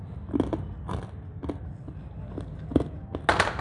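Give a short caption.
Biting and chewing hard, crisp chana dal gajak (roasted gram-lentil and jaggery brittle): irregular sharp crunches.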